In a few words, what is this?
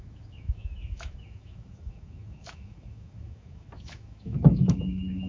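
motor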